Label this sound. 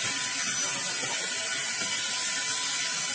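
laser cutter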